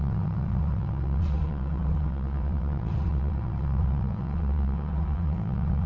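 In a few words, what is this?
truck engine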